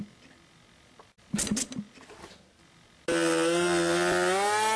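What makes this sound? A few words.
model engine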